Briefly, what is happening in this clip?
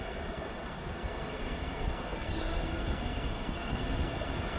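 Virgin Class 390 Pendolino electric train rolling slowly past over station pointwork: a steady whine of several tones from its electric traction over the rumble and clatter of its wheels.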